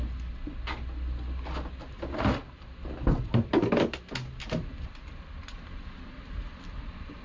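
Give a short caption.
Pots, utensils and gear knocking and clinking as cookware is handled and set out by a portable gas stove.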